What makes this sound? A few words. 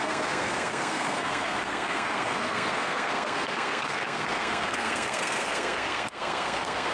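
landslide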